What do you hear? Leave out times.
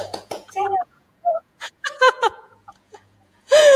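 Several people laughing and exclaiming briefly over a video call, in short broken bursts.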